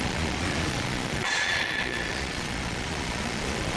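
A single sharp metallic clank about one and a half seconds in, ringing briefly before fading, over steady room noise.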